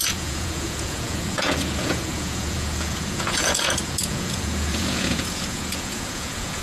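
Light metallic clicks and clinks from handling a stripped worm-drive hose clamp: a few single clicks, with a small cluster of them midway.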